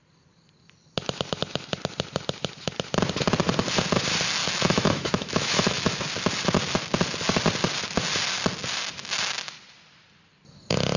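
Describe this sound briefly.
Climax 'Red Ghost' fireworks cake firing.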